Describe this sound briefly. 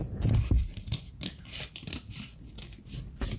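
Black-handled metal scissors snipped open and shut close to the microphone.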